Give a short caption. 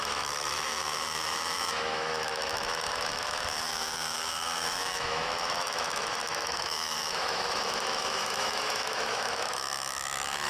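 Small engine of a mini moto racing bike running hard through laps, its pitch repeatedly rising and falling as it revs up on the straights and drops for corners.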